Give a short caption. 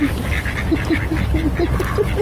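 Mallard ducks quacking in irregular bouts.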